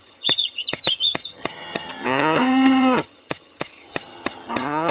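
A cow mooing twice, each moo rising in pitch and then held; the second begins near the end. A light clicking runs underneath.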